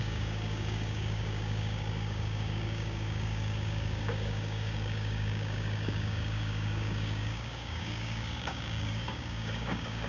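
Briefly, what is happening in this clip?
Hitachi Zaxis mini excavator's diesel engine running steadily.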